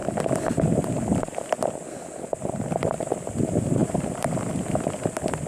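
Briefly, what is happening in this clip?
Rain falling, with drops tapping irregularly close to the microphone over a steady patter.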